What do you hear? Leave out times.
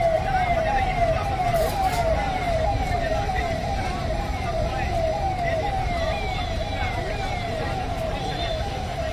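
Hand-held megaphone's siren.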